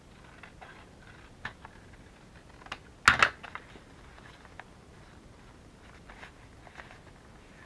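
Kraft paper from a brown paper bag being handled and smoothed flat on a journal page: scattered soft crinkles and light taps, with one loud rustle about three seconds in.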